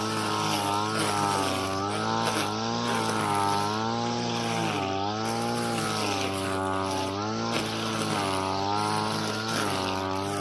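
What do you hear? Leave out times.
Engine-driven brush cutter running at high speed.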